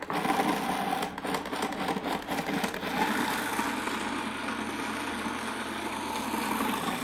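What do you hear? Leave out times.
Countertop food processor motor running, its blades chopping a load of onion, carrot, fennel, garlic and chili into soffritto.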